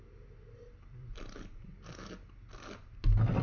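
Red wine being tasted: three short, hissy slurps as air is drawn through the wine in the mouth, then a louder low rumble near the end.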